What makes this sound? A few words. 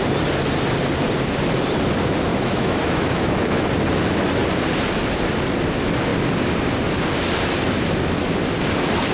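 ocean waves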